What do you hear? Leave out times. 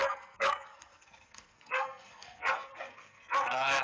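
Dogs barking.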